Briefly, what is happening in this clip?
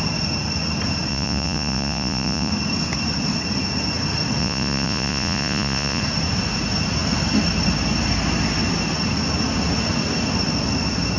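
Steady outdoor drone of insects, held at one high pitch without a break, over a constant rushing hiss.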